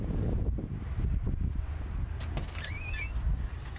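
Steady low rumble inside a tour van, with a brief high, wavering squeak about three seconds in.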